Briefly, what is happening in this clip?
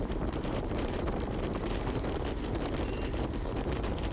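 Steady wind rushing over the microphone, mixed with road noise, as from a camera on a road bike ridden at speed.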